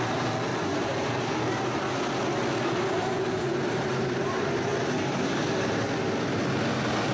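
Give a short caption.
A field of B-Mod dirt-track race cars running their V8 engines at racing speed, a steady loud engine noise whose pitch keeps rising and falling as the cars accelerate off the turns and pass by.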